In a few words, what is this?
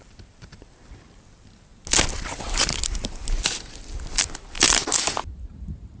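dry twigs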